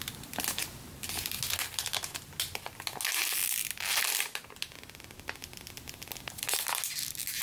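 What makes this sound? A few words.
plastic bag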